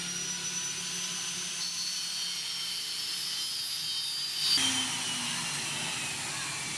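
Electric angle grinder running at a high whine and grinding into a steel bearing ring clamped in a vise, its pitch slowly falling as the disc bites. A brief loud burst comes about two-thirds through, after which the lower whine keeps sinking.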